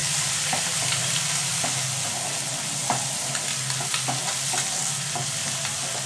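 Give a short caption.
Chopped vegetables and sauces sizzling in a nonstick frying pan, with a few sharp spatula clicks.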